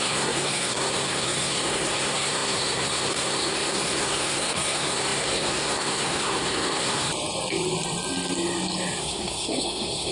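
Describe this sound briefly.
Lumps of cabbage, maida and cornflour batter deep-frying in hot oil.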